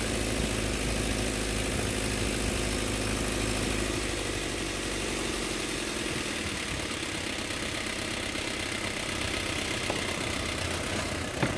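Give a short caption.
Truck engine running as it drives along a rough dirt track.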